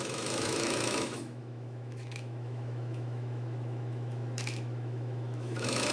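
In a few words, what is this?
sewing machine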